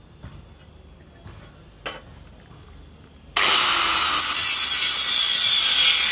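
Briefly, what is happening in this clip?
Rapid, even hammer taps on a sheet-metal edge.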